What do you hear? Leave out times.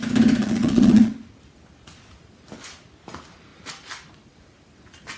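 A paintbrush being cleaned: a sharp click.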